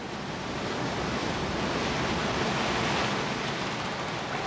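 Sea waves washing in a steady rush of surf, swelling slightly toward the middle.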